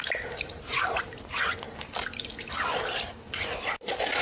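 A hand swishing water over a stone wet grinder's roller and basin to rinse off ground paste: a string of irregular wet swishes and drips.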